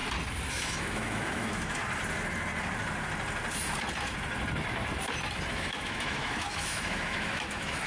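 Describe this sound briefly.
Peterbilt automated side-loader garbage truck, its engine revving to drive the hydraulic arm as it lifts and tips wheeled trash carts into the hopper.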